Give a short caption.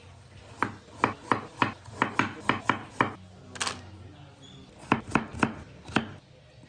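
Kitchen knife chopping carrot and potato on a wooden cutting board.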